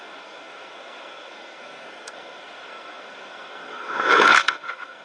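Steady hiss of wind and sea on the microphone. About three and a half seconds in, a loud rush swells for about half a second and ends in a few sharp knocks.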